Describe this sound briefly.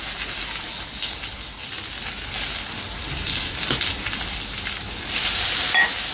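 Pork belly sizzling steadily in a grill pan, with sharp ringing clinks on the ceramic bowl as pork stock is ladled over the noodles.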